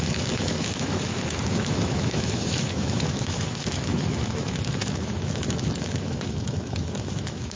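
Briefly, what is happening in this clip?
Open wood fire of split boards and kindling burning: a steady rush of flame with constant fine crackling and a few sharp pops.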